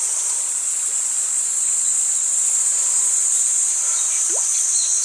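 Steady, high-pitched chorus of insects, unchanging throughout, with one short rising note about four and a half seconds in.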